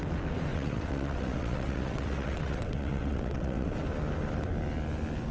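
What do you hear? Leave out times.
Motorcycle engine running steadily while under way, with a steady hum that drifts slightly in pitch, under heavy wind rush on the microphone.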